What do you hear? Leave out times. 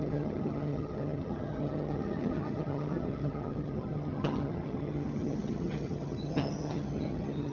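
A passenger train hauled by a WDP4D diesel locomotive arrives.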